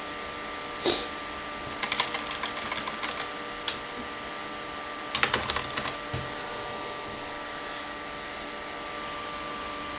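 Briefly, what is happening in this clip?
Steady electrical hum with several high whining tones from a running desktop computer on an open test bench.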